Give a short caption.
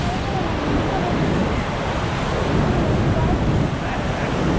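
Steady roar of Niagara's Bridal Veil and American Falls heard close up from the base, a constant rushing of falling water.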